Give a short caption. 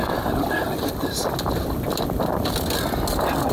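Steady background noise on an open boat deck, with scattered clicks and knocks from hands and gear being handled and faint, indistinct voices.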